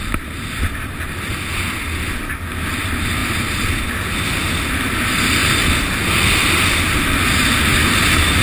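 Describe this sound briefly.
Steady rushing noise of skiing fast through deep powder: wind buffeting the helmet camera's microphone over the hiss of skis through the snow.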